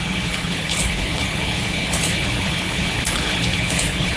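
Steady low room hum, like a computer fan, with a few faint, scattered clicks.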